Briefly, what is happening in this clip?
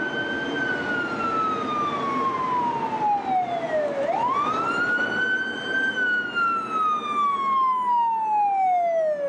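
Fire truck siren on a 2000 American LaFrance/LTI ladder truck responding to a call, growing louder as the truck approaches.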